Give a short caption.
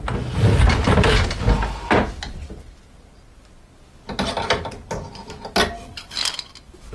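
Wooden handloom weaving twill: wooden knocks, clacks and rubbing as the shuttle is passed through the warp and the beater is pulled against the cloth.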